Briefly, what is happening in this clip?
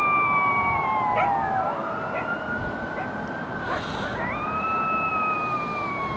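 Emergency vehicle sirens wailing. Each wail rises quickly, holds.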